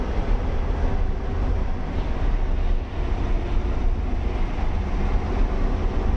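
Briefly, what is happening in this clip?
A TNSTC bus's diesel engine running under way with road noise, heard from on board as a steady, loud drone.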